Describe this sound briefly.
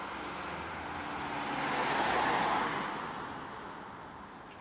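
A road vehicle passing close by.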